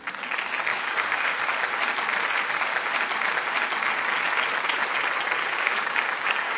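Audience applauding, breaking out suddenly a fraction of half a second in and keeping up steadily.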